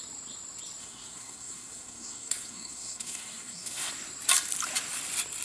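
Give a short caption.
Insects droning steadily at a high pitch.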